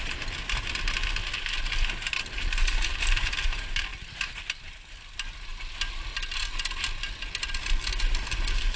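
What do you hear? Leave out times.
Cannondale Super V SL mountain bike running down a dirt and gravel trail.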